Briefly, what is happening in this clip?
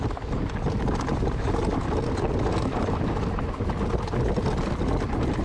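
Wind rushing over an action camera's microphone while riding an electric mountain bike, a steady loud rumble with a dense clatter of small knocks and rattles from the bike over rough trail.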